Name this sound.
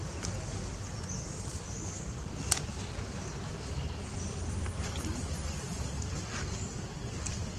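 ambient noise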